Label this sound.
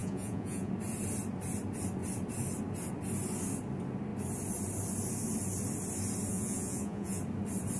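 spray can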